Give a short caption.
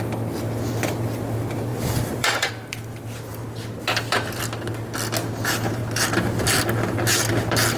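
Hand ratchet with an extension, tightening a bolt: a couple of sharp metal knocks.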